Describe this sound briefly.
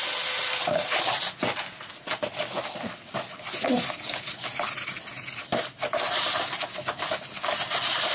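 Engine parts being cleaned: a hand-held power tool runs in long steady stretches with one short stop in between.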